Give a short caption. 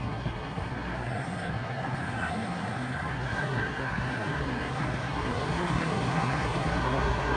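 Diesel semi-truck engines running.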